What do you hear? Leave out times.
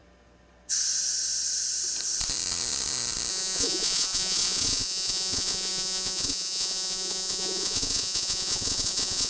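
Gas-shielded MIG welding arc from a Blue Demon BLUEARC 140MSI 110 V inverter welder running a bead on thin steel.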